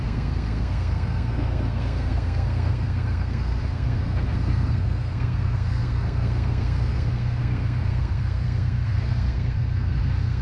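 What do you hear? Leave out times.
Small outboard motor running steadily on an inflatable boat crossing choppy water, under heavy wind buffeting on the microphone and water splashing on the hull.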